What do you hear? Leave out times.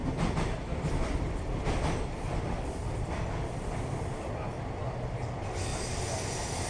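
Bombardier T1 subway train running on the rails, heard from inside the car: a steady low rumble with repeated clicks from the track.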